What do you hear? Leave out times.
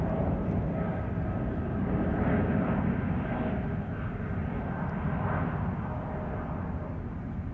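Boeing 787 jet engines at takeoff thrust during the takeoff roll.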